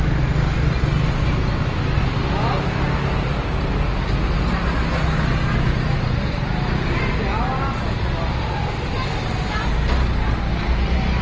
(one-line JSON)
{"title": "Heping Rd., 羅東鎮仁和里 - Walking in the traditional market", "date": "2014-07-27 10:33:00", "description": "Walking through the traditional market, Traffic Sound\nSony PCM D50+ Soundman OKM II", "latitude": "24.67", "longitude": "121.77", "altitude": "14", "timezone": "Asia/Taipei"}